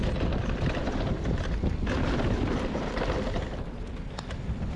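Wind rushing over the camera microphone and mountain-bike tyres rolling over a dirt trail, with many quick ticks and knocks from the bike rattling over stones.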